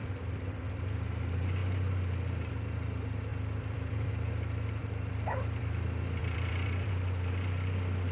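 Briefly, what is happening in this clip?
A vehicle engine idling steadily with a low hum.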